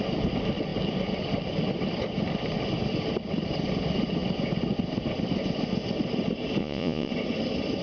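Narrow-gauge steam locomotive Loch running downhill with power reduced, a steady rumble of the engine and its wheels on the rails.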